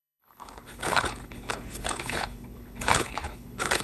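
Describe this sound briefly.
Small kitchen handling sounds over a steady low hum: a metal spoon scraping and tapping as pesto is spread on toast. After a brief drop to silence, a cardboard coffee-capsule box rustles as it is handled.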